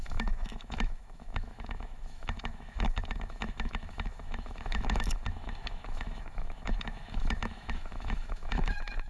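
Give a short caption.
Mountain bike rattling and clattering over a rough dirt trail, heard from a camera riding on the bike or rider: a dense run of sharp knocks over a low rumble.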